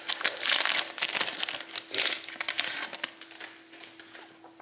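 Foil wrapper of a Panini Select hockey card pack crinkling and tearing as it is opened by hand, dense and crackly for about three seconds. It then dies down to a few light clicks.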